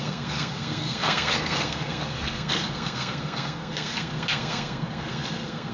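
Bike U-lock being unlocked with a key and its crossbar pulled off a plastic shower curtain: a few short metallic clicks and rattles, the sharpest about four seconds in, over a steady hum.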